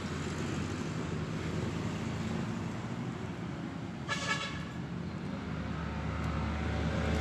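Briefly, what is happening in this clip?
Street traffic going past.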